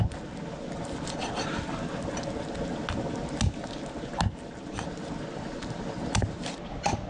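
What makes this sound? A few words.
knife chopping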